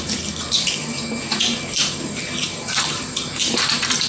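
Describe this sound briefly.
Close-up wet eating sounds: chewing and lip-smacking as food is eaten by hand, in many small scattered clicks, over a faint low hum.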